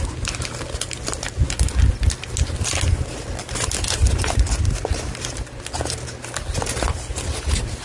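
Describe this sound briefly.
White paper wrapping handled and torn open by hand: irregular crinkling, rustling and tearing throughout.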